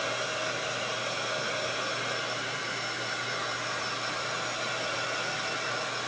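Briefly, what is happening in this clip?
Handheld craft heat tool running steadily, its fan blowing hot air to dry wet chalk paste: an even rushing whir with a faint steady whine.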